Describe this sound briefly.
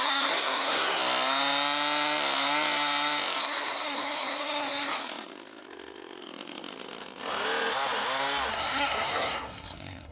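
Stihl gasoline chainsaw cutting into a wood bowl blank, its engine pitch dipping and recovering again and again as the chain bites into the wood.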